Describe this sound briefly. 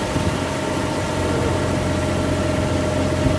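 Tractor engine running steadily with a constant drone and steady whine while driving the hydraulics that lower a mobile grain dryer's drying tower flat onto its transport trailer.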